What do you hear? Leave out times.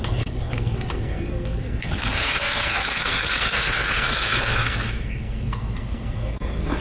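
Homemade RC truck with plastic gears running on rough concrete.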